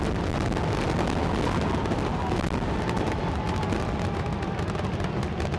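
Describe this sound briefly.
Fireworks finale: a dense, unbroken barrage of aerial shell bursts and crackle, loud throughout.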